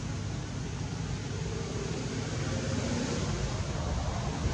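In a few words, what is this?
ambient noise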